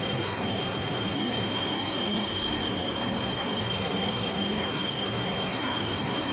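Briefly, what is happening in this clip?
Fabric-dyeing machines running on a factory floor: a loud, steady machine noise with a constant high whine over a lower hum.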